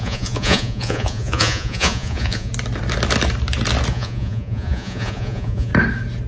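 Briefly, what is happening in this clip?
Crinkling and rustling of a packet of roasted peanuts being handled and tipped over a wooden mortar, a string of small crackles.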